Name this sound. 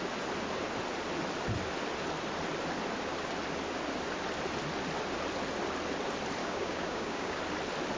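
river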